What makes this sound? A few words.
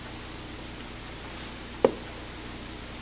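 click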